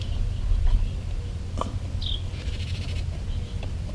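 One faint, short, high peep from songbird nestlings as a finger prods their grass nest, with a faint rustle of the dry grass. A single sharp click comes about two seconds in, over a steady low rumble.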